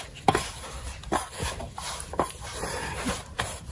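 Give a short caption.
Hands kneading a lump of flour dough on a flour-dusted metal tray: faint rubbing with a few soft taps.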